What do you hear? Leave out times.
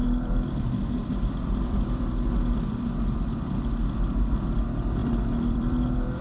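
Tuned 2014 Nissan GT-R's twin-turbo V6 on E85, heard from inside the cabin, pulling hard on track: the engine note climbs in pitch repeatedly as the car accelerates, with a few brief breaks in the sound.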